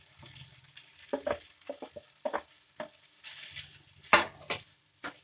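Wooden spatula stirring and turning boiled vermicelli in a non-stick frying pan: a series of irregular short scraping strokes against the pan. The loudest stroke comes a little past four seconds in.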